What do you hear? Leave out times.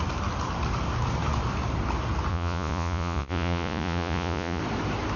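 Horses' hooves clip-clopping on pavement amid steady street and traffic noise.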